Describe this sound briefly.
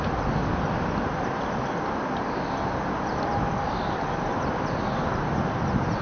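Outdoor ambience.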